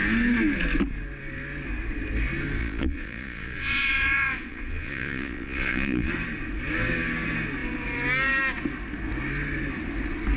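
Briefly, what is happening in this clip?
Ski-Doo snowmobile engine running under way, its pitch climbing and dropping over and over as the throttle is worked.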